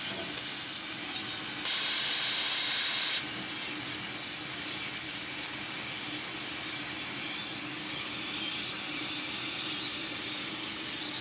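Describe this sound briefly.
Trumpf CNC laser cutting machine cutting steel plate: a steady hiss of the cutting head's assist gas over a constant machine hum.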